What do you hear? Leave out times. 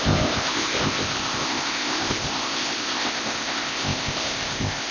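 Waterfall pouring into a rock pool: a steady rush of falling water.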